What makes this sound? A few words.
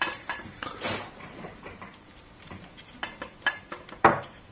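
machine parts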